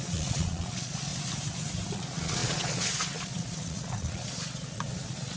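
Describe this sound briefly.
Tall grass swishing and rustling as people wade through it.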